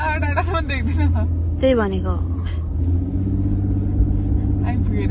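Steady low rumble of a Chevrolet's engine and tyres, heard from inside the cabin while it drives. A person's voice sounds over it at the start, around one and a half seconds in and near the end.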